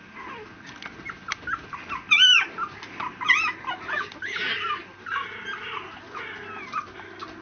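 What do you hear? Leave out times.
Three-week-old poodle puppies whimpering and squeaking in short, high-pitched calls that rise and fall.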